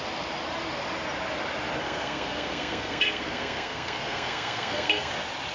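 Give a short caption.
Steady road traffic noise from cars and a minibus passing on a wet road.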